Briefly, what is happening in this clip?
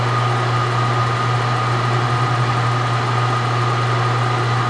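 Microwave oven running with a steady hum.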